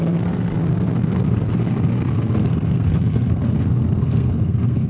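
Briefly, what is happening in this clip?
Steady loud rumble of the Vega rocket's P80 solid-fuel first stage just after liftoff.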